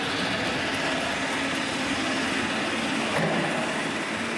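A small engine running steadily: a loud, even hiss with a faint low hum underneath.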